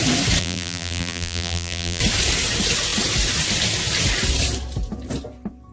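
Kitchen tap running full into a sink, a steady hiss of water that is shut off abruptly after about five seconds.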